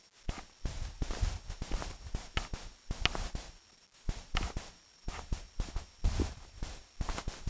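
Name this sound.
rain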